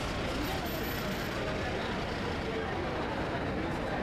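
A line of cars passing close by, one after another, with engine and tyre noise, over the voices of a watching crowd.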